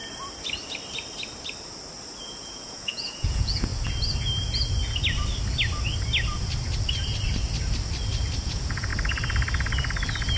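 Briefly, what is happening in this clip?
Early-morning birds chirping and calling in short, scattered notes over a steady high drone of insects.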